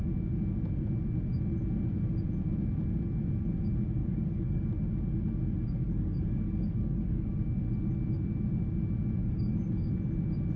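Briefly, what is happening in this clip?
Steady cabin noise inside a Boeing 777-300 in flight: a deep, even rumble of the engines and rushing air, with a thin steady high whine above it.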